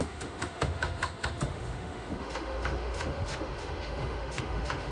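A knife chopping cabbage and celery on a wooden chopping block: a quick run of sharp knocks, about four a second, growing sparser after about two seconds, over a steady low rumble.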